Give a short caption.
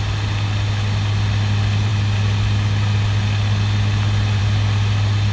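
Cockpit drone of a CASA C-212-200 Aviocar in flight: its twin Garrett TPE331 turboprops and propellers give a steady low hum.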